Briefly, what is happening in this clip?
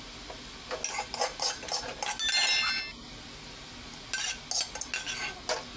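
A metal spoon scraping and clinking against a metal pot while rice is layered over chicken, in irregular bursts. There are three louder ringing knocks on the pot.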